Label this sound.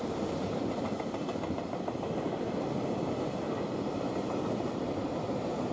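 freight train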